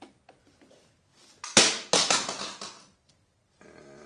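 Handling noise close to the microphone: a few light clicks, then two sharp knocks with scraping about two seconds in, fading over the next second.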